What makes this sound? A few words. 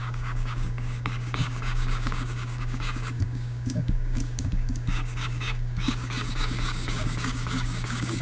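graphics tablet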